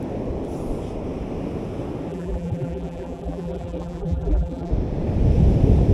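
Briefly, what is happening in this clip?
Ocean surf breaking and washing up the beach, with wind buffeting the microphone.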